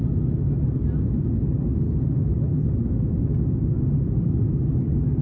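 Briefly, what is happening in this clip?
Steady low rumble of an Airbus A330-900neo airliner's cabin in flight: engine noise and air rushing past the fuselage, heard from a window seat over the wing.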